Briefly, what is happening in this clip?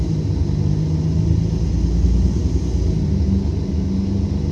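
Mercedes-Benz Citaro O530 city bus's diesel engine and drivetrain, heard from inside the bus as a low, steady rumble.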